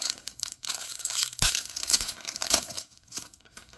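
Foil trading-card pack wrapper crinkling and tearing as it is opened by hand, with a sharp snap about one and a half seconds in.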